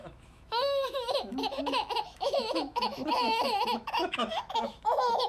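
A baby laughing hard in quick, high-pitched bursts, one after another, starting about half a second in.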